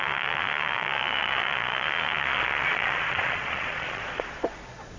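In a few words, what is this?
crowd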